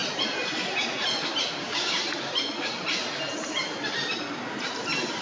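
Short high-pitched animal squeaks and chirps, several a second and busiest in the first half, over a steady noisy background.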